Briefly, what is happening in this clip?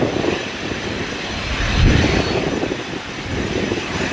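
Twin rear-mounted Pratt & Whitney Canada PW306D turbofans of a Cessna Citation Latitude business jet at low taxi power.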